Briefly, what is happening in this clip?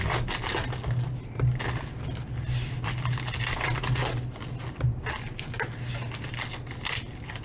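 Foil wrappers of Panini Chronicles baseball card packs crinkling and tearing in the hands as the packs are opened, an irregular run of sharp crackles.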